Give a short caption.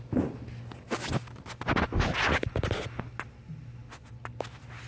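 Handling noise on the phone's microphone.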